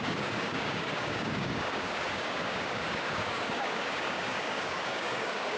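Waterfall: a steady, even rush of water spilling down the rock face into a pool.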